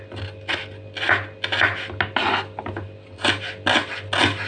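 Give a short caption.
Kitchen knife slicing shallots on a wooden cutting board.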